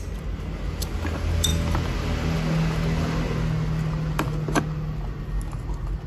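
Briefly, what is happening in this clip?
A baby monkey peeling and chewing pieces of a tuber: scattered small clicks and crunches of handling and eating.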